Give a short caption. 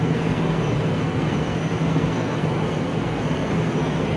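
Portram low-floor tram standing at the platform with its onboard equipment running: a steady low hum with a faint high whine above it.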